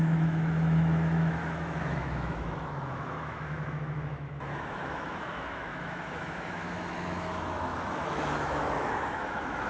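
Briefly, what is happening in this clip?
City street traffic.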